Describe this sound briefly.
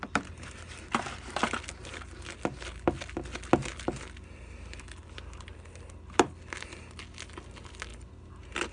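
Hands kneading and stretching fluffy slime in a bowl: irregular wet squelches, pops and crackles.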